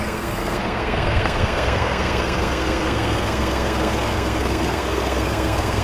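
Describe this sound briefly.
Steady mechanical hum with a low drone and hiss.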